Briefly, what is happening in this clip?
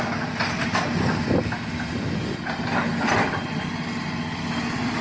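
Excavator's diesel engine running steadily, with scattered sharp knocks and snaps over it.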